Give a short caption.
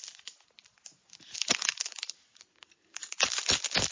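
Plastic snack pouch crinkling as it is handled, in several bursts of rustling with short pauses between them.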